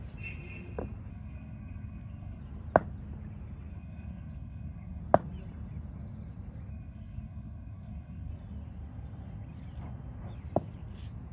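Sharp knocks from cricket net practice, cricket bat and ball: two loud ones about two and a half and five seconds in, a fainter one just before them and another near the end, over a steady low outdoor background.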